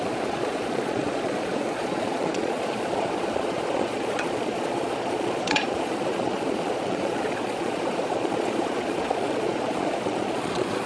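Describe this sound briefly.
Shallow rocky stream flowing over small rapids, a steady rush of water.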